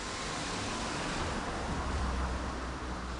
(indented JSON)
{
  "title": "Sophienstraße, Berlin, Germany - walk around small park",
  "date": "2013-05-17 19:58:00",
  "description": "walk between trees and around church, church bells, raindrops, sandy and grass paths, birds, traffic",
  "latitude": "52.53",
  "longitude": "13.40",
  "altitude": "45",
  "timezone": "Europe/Berlin"
}